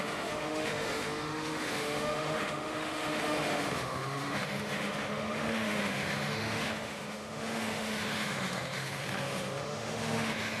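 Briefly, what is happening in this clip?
Kawasaki TJ 35 E two-stroke brushcutter engine running at high revs while mowing weeds.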